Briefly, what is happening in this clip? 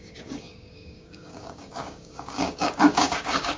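Kitchen knife filleting a raw sole on a wooden cutting board: scattered scraping and tapping of the blade against the wood and the fish.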